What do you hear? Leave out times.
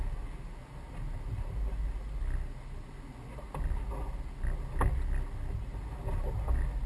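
Fiberglass rowboat being rowed with a pair of oars.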